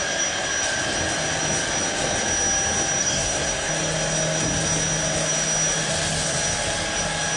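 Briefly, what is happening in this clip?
YOKEKON KCVC11 cordless stick vacuum cleaner running on its first speed: a steady high whine over rushing airflow from its motor and motorised brush head. Scattered clicks and rattles come as dry lentils, rice and cornflakes are sucked up off a tile floor.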